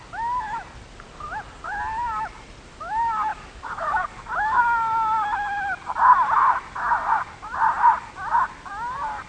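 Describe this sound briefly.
Predator call playing a looped animal distress sound.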